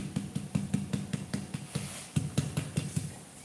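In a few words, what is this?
sponge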